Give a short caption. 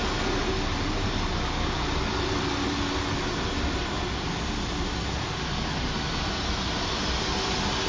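West Midlands Railway Class 172 Turbostar diesel multiple units running into the platform: a steady rumble of wheels on the rails with the hum of the underfloor diesel engines.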